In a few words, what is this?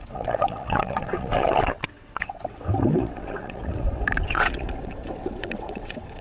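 water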